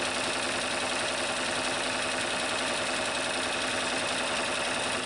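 1957 Necchi Supernova Automatica electric sewing machine running steadily as it sews a zigzag pattern stitch, with a fast, even ticking of the needle mechanism. It fades out about four and a half seconds in.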